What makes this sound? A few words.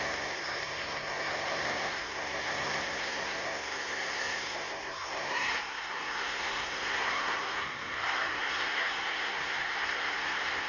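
RC airplane motor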